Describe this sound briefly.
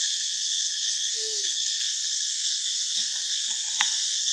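A steady, high-pitched insect chorus drones without a break.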